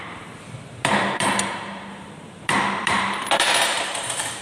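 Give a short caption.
Hammer blows on the steel parts of a press trimming die: about thirteen sharp metallic strikes in small groups of two or three, each ringing briefly. The die's cutting knives are being set into position.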